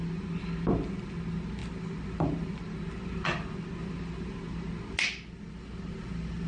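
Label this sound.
food prep handling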